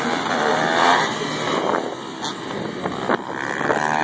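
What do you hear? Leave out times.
Supermoto dirt bike engines racing around the track, the pitch climbing and dropping repeatedly as the riders accelerate, shift and back off.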